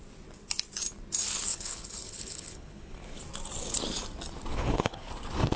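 A spoon scraping and scooping shaved ice in a glass bowl, then ice crunched and chewed in the mouth in the second half.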